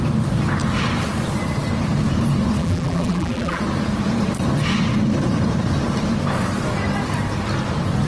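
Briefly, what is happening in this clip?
A low steady background hum with soft, faint rustles of yarn and thread as a small crocheted piece is handled and hand-sewn with needle and thread.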